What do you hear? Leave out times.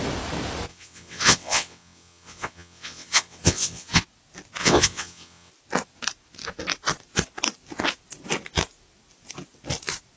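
An ear pick scraping and tapping inside an ear canal, heard close up.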